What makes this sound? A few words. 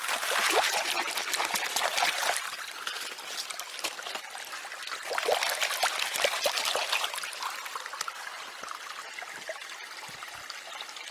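gold pan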